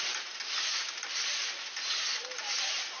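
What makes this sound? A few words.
machine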